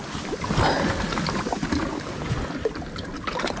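Small waves lapping against a fishing boat's hull, with scattered light knocks and clicks on the boat.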